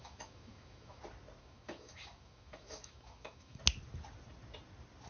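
Metal nail file against a plastic full-cover nail tip: scattered light clicks and short scrapes as the tip is filed to shape, the sharpest click about three and a half seconds in.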